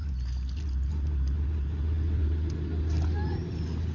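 Low engine rumble of a passing motor vehicle, swelling to its loudest in the middle and easing off near the end.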